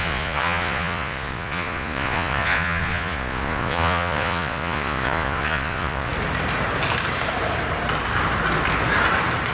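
Ice hockey play: skate blades scraping across the ice, with scattered sharp clacks of sticks hitting the puck.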